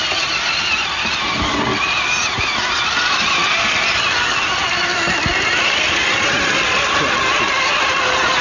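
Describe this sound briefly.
Electric motors and gear drives of RC crawler trucks whining, the pitch wandering up and down with the throttle as they crawl through mud.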